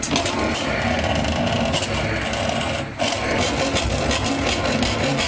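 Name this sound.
handsaw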